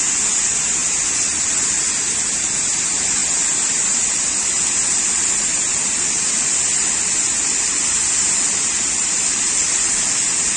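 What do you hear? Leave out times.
Fountain jets spraying water high into the air and falling back onto a river: a steady, even hiss of spray.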